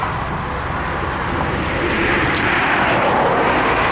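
Road traffic: a passing vehicle's noise swells about halfway through and holds.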